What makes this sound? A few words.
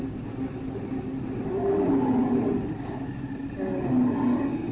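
creature call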